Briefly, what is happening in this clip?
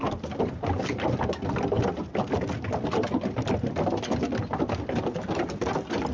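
Hooves of several horses on the wooden deck of a plank bridge: a dense, irregular run of overlapping knocks.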